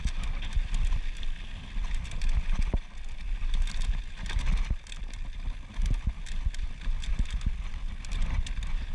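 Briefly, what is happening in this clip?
Mountain bike riding down a rough dirt singletrack, with wind buffeting the microphone and frequent rattles and knocks as the bike goes over bumps and stones.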